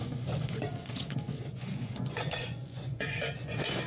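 Metal coins clinking and rattling irregularly as they are handled in a small metal tin, with a denser run of clinks in the second half.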